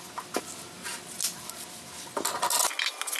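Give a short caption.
Scrubbing and scraping at old paint on the cast iron body of an antique hand plane. Long spells of dense scraping.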